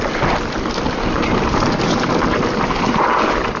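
Mountain bike riding fast over a bumpy dirt trail: a steady rush of wind on the microphone mixed with tyre noise and small clicks and rattles from the bike over bumps. Right at the end the rider gives a short whoop.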